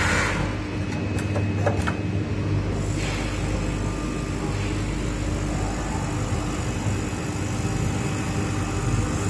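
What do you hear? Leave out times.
Richpeace automatic single-head sewing machine at work.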